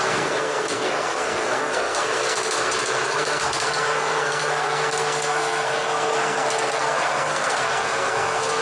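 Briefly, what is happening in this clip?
Taurus Striker Mini robot vacuum cleaner running: a steady motor hum with one constant tone and a light mechanical rattle from its brushes and wheels as it drives across the floor.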